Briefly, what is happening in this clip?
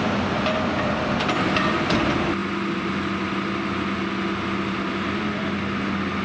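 Steady engine noise from heavy vehicles or machinery: a low, even hum with a few short clicks.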